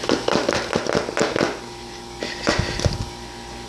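Frozen banana chunks knocking inside a NutriBullet cup as it is shaken by hand: a fast run of about eight sharp knocks in the first second and a half, then a few scattered knocks. The bananas are frozen too hard to blend, and the shaking loosens the chunks from the blade.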